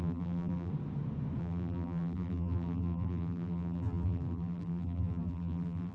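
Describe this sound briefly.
Steady low rumble of motor vehicles and road noise. It holds at a constant level, with a few faint clicks.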